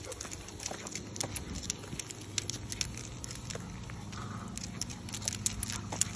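Light, irregular clicks and taps of a basset hound's claws and a walker's steps on a concrete sidewalk, over a steady low hum.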